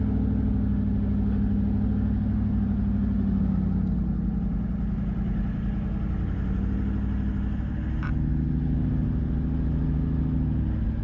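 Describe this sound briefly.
Toyota Land Cruiser 76 Series engine running steadily under way.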